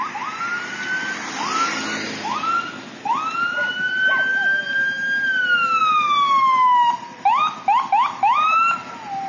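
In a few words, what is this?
siren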